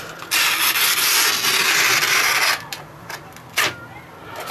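M390-steel knife blade slicing through a held sheet of printed paper: a scratchy tearing sound lasting about two seconds, then a single sharp tick. The edge frays the paper instead of cutting it cleanly.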